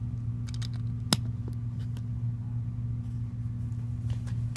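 A steady low hum with a few light, scattered clicks; one sharper click comes about one and a half seconds in.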